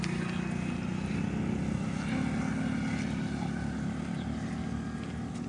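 A distant engine droning steadily, a little louder in the middle and fading toward the end.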